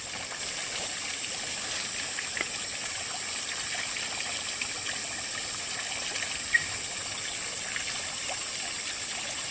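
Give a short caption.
Water trickling steadily from a bamboo pipe into a pond, with a steady high whine above it and an occasional faint knock.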